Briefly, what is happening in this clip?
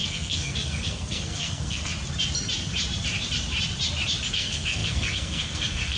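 Outdoor wildlife chorus.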